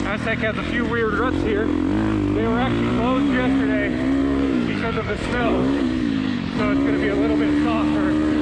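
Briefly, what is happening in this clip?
2019 Husqvarna FC350, a 350cc single-cylinder four-stroke motocross bike, being ridden, its engine revving up and falling back again and again as the throttle is worked. The rider is holding it in third gear and not pushing it yet.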